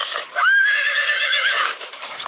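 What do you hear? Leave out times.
Horse neighing: a string of loud whinnies, about four of them, each with a wavering, quavering pitch and short breaks in between; one starts with a sharp upward sweep.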